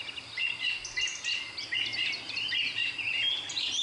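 Songbirds chirping and singing in a quick run of short, high notes that begin about half a second in.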